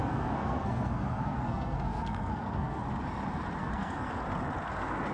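Steady rush of wind and road noise on a camera mounted on a moving bicycle's handlebar.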